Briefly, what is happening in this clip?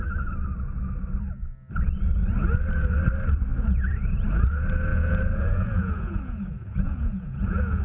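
Axial RC truck heard from its onboard camera as it drives through snow. The motor whine rises and falls with the throttle over a heavy low rumble from the chassis and snow hitting the camera.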